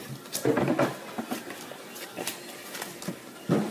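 Playing cards being dealt one at a time onto a wooden tabletop: scattered soft taps and slaps of the cards, a little louder about a second in.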